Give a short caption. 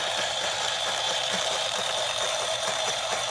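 Scattered light plastic clicks and taps as parts at the front of a 3D-printed Subaru EJ20 boxer engine model are handled.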